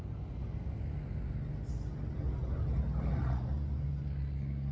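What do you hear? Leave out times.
Highway traffic passing, with heavy vehicles' engines giving a low rumble that swells and fades as they go by. Voices come through at times.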